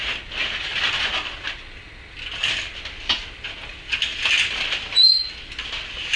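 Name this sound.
parrot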